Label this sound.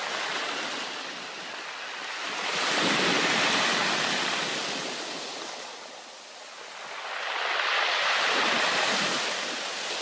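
ocean waves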